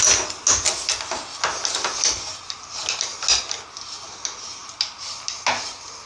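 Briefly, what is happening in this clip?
Metal clicks and clinks from handling a Park Tool HHP-3 headset press on a bicycle head tube as its handles are turned.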